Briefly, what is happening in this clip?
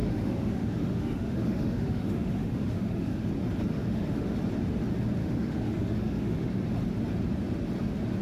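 Cabin noise of a Boeing 737-800 landing, heard beside the wing: a steady low rumble.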